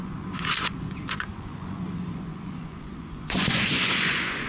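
Suppressed rifle shot from a Savage Ultralite in 280 Ackley Improved fitted with a Liberty Infiniti X suppressor. It gives one sharp report about three and a half seconds in, followed by a long echo fading over about a second. Two shorter, fainter sharp sounds come about a second in.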